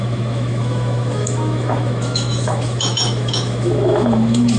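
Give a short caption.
Tableware at a restaurant table.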